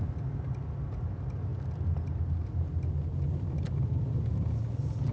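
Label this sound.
car interior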